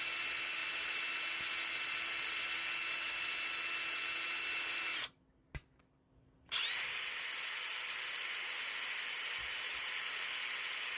Sound effects > Objects / House appliances
TOOLPowr-Samsung Galaxy Smartphone, CU Impact Wrench, Start, Run, Stop, Three Speeds Nicholas Judy TDC
An impact wrench starting, running and stopping in three speeds.
run, start, stop, Phone-recording, speed, impact-wrench